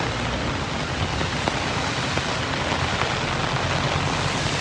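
Steady rushing noise of rain and the fast-flowing, swollen floodwaters of a river in spate, with a low wind rumble on the microphone.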